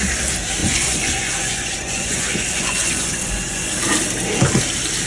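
Pull-down kitchen faucet sprayer running, a steady hiss of water spraying onto a wet capuchin monkey and splashing into the sink, with a couple of brief louder sounds near the end.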